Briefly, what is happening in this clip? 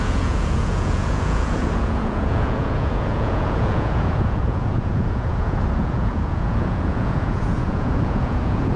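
Traffic and road noise from a car driving along a busy city road, a steady low rumble.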